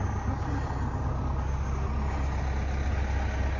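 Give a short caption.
Arc welding a steel bunker leg.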